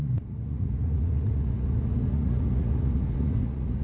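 A 2021 Honda CB500X's parallel-twin engine running steadily while the bike is ridden. After a click about half a second in, its note drops to a lower pitch and holds there.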